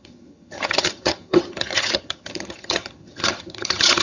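Foil snack wrapper crinkling and tearing as it is opened by hand: short rustles and crackles after a brief hush, with a sharp snap about one and a half seconds in and busier crinkling near the end.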